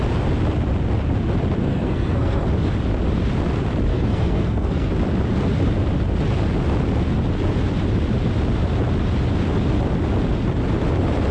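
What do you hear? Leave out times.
Steady driving noise of a car on rain-wet city streets: a low road and engine rumble with tyre hiss, even throughout.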